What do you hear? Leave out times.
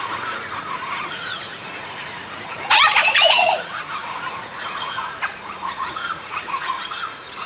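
Montezuma oropendolas calling.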